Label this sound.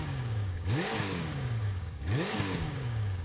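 motorcycle engine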